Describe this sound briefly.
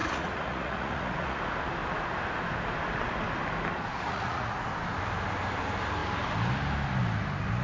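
Steady urban road-traffic noise from passing vehicles.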